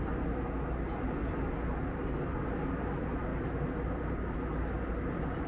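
Steady cabin noise of an Airbus A321neo in flight: a constant, even drone of engine and airflow, heaviest in the low end, with no change.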